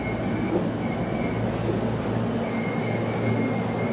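Hankyu Kyoto Line train pulling into the station, giving a high squeal in three stretches over a steady low hum as it slows.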